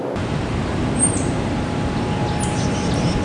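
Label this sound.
insects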